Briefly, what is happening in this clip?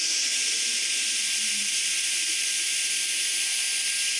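Handheld electric air pump running steadily, blowing air through a nozzle into an Intex inflatable chair's chamber: a loud even hiss with a thin steady whine.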